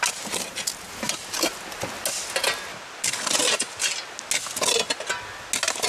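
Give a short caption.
A long-handled digging tool striking and scraping into stony dirt while a pit is dug.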